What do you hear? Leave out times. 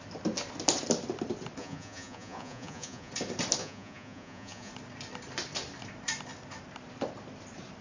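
Cats' paws and claws scrabbling, skidding and landing on a wooden floor as they chase a laser dot: scattered taps and scuffs in irregular clusters.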